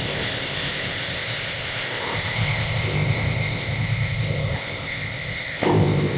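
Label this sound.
overhead crane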